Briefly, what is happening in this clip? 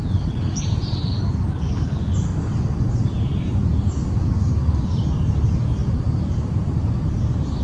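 Small birds chirping: many short, quick, falling chirps, over steady low background noise.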